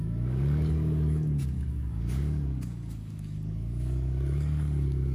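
Jeep Wrangler JK's engine revving up and down in bursts as it crawls up rock ledges on 43-inch tyres, with a few light knocks.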